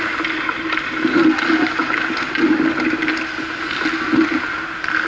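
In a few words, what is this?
ice skates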